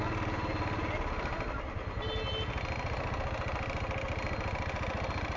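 Motorcycle engine running at low speed, close up, with a steady rapid pulse. A brief high beep sounds about two seconds in.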